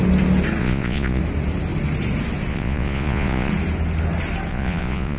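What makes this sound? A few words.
soil crumbling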